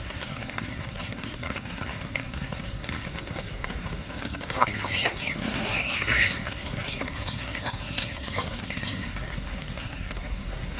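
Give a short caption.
Chickens clucking and calling.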